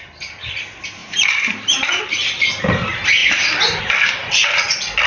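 A flock of aviary lovebirds and other small parrots squawking and chattering: a dense, continuous run of short, shrill calls. It cuts off suddenly near the end.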